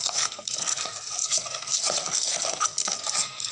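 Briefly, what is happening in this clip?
Wire whisk beating thick martabak batter of flour and water in a bowl.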